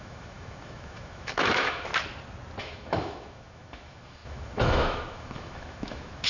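A few sharp slaps and knocks, then a heavy thump about four and a half seconds in, from stiff old vinyl car floor mats being handled and set down.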